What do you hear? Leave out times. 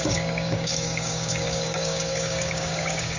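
Tap water spraying steadily from a pull-down faucet's spray head into a bamboo vessel sink, with a steady low hum underneath.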